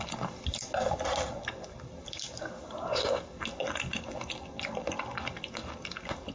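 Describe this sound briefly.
Close-miked mouth sounds of a person chewing food: a dense run of wet clicks and small crunches.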